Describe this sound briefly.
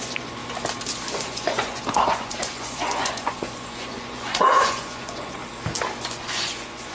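Bull terrier and Weimaraner at play, giving a few short barks and yips.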